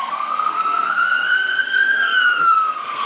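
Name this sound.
siren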